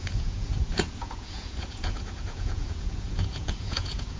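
Fingernail picking and scratching at the silicone sealant over a kitchen scale's metal load cell: faint small clicks and scrapes, with one sharper click about a second in.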